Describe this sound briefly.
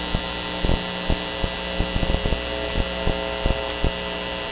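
Steady electrical mains hum in the audio feed, made of several tones held at once, with frequent short faint crackles scattered through it.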